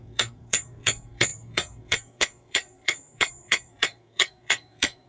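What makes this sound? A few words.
axe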